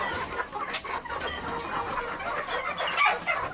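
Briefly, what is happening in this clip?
A pen of young gamecock chickens clucking and calling.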